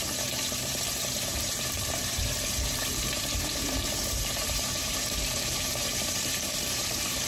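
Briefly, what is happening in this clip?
Flour-coated mushrooms frying in a skillet of hot oil: a steady, dense sizzle with fine crackling, the sound of moisture cooking out of the mushrooms. The oil dying down is the sign that they are close to done.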